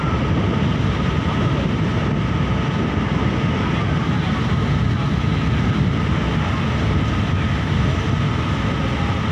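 Steady, loud drone of a river ferry's engine running under way, with a faint steady whine above it.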